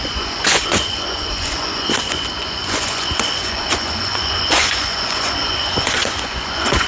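Night insects chirp steadily at two high pitches, while footsteps scrape and knock irregularly on rocks.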